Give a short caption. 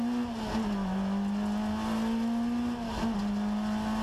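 Peugeot 205 GTI Mi16's 16-valve four-cylinder engine heard from inside the rally car's cabin under hard driving.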